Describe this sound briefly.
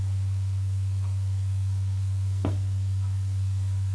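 A steady low hum throughout, with a few faint clicks.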